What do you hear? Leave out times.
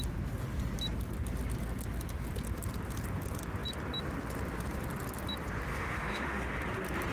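Radio-controlled hydraulic excavator working its arm and bucket in sand: a steady low hum under a thin high whine from its hydraulic pump.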